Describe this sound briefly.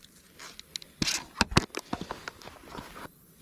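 Close handling of a plastic fly box and the flies in it: scattered small clicks and rustles.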